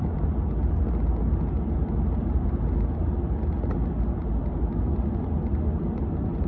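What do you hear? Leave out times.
Steady low rumble of a car in motion at motorway speed, heard from inside the cabin: road and tyre noise with engine hum, unchanging throughout.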